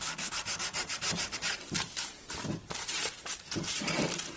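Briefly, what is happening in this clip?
Sandpaper rubbed by hand in quick back-and-forth strokes over an old wooden hand saw handle, sanding off flaking paint and old finish.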